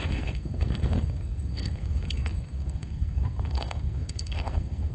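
Close-up eating sounds: a person biting and chewing a wrap of grilled snakehead fish and fresh herbs, with scattered small crunches and clicks.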